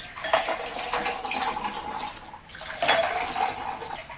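Water being poured from a pitcher into drinking glasses, a steady pouring splash with a faint ringing tone from the filling glass, broken by short pauses about two and a half seconds in and again near the end as the pour moves from glass to glass.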